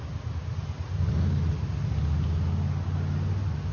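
Low rumble of a fan's air blowing across the microphone, a rough, fluttering sound that grows louder about a second in.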